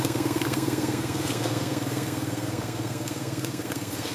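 An engine running steadily, its hum slowly fading away, with a few faint ticks over it.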